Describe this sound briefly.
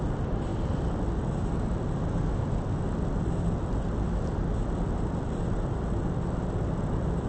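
Steady low rumble with a faint hiss: background room noise picked up by the microphone, with no distinct event.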